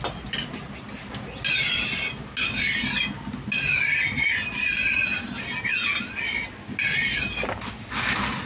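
Metal spatula scraping across a hot iron griddle, spreading oil, in a run of several scraping strokes with a squeaky metallic ring.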